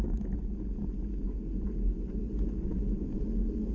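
Steady low rumble of a mountain bike riding along a dirt trail: wind buffeting the camera microphone and knobby tyres rolling over the ground, with a few faint ticks of gravel.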